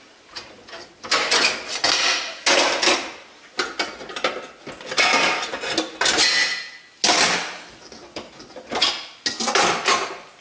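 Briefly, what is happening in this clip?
Metal coil burner elements being pulled out of their sockets on a Kenmore electric cooktop and set down on its stainless steel top.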